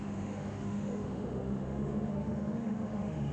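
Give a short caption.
Road traffic on a multi-lane street passing close by.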